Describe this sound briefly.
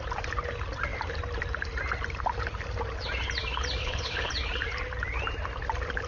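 Brook trickling and babbling over stones.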